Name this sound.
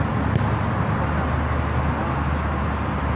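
soccer ball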